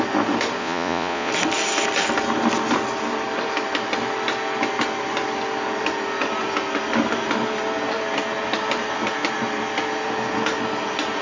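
Ooouse budget robot vacuum running in its faster, louder mode on a hardwood floor: a steady motor whir with a hum, and frequent small clicks and taps as it moves. A brief brighter hiss comes about one and a half seconds in.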